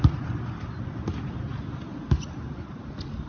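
A few soft thumps, about a second apart, over steady outdoor background noise.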